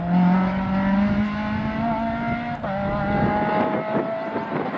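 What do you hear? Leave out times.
Rally car engine running hard at high revs, its pitch dipping briefly several times.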